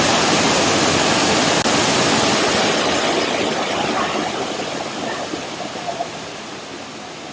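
Rushing water of a waterfall: a loud, steady hiss that cuts in suddenly and slowly fades over the last few seconds.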